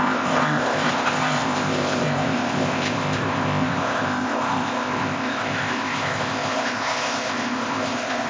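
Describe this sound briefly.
Cub Cadet riding lawn tractor's engine running steadily close by, driving over leaves with a bagger behind it to pick them up.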